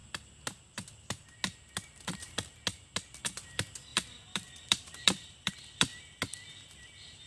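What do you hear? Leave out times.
Machete chopping into a wooden pole.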